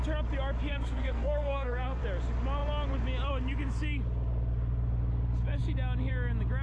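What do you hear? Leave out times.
Irrigation pump engine running steadily at a constant speed.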